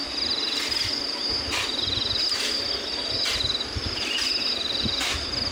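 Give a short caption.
Sand shoveled by hand into a dump truck bed.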